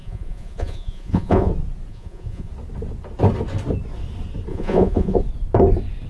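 Sheet plywood knocking and scraping as a cut-out piece is worked loose and pulled from the panel: a string of dull wooden knocks, the loudest about one and a half seconds in.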